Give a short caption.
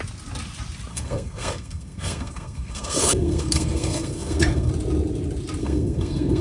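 Cooking sounds: a few light, scattered clicks and knocks of utensils against a pot and dishes.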